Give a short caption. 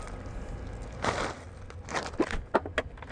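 Foil bag of hops crinkling and rustling in the hands as hops are shaken out into a glass on a kitchen scale, with small scattered clicks and taps of handling.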